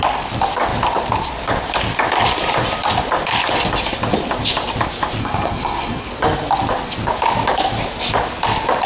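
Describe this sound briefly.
Table tennis rallies: a ping-pong ball clicking off the paddles and bouncing on the table, in quick irregular strings with short pauses between points.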